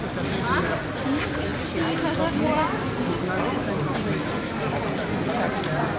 Av. Capart, Jette, Belgique - Flea market ambience
Ambiance brocante.
Tech Note : SP-TFB-2 binaural microphones → Olympus LS5, listen with headphones.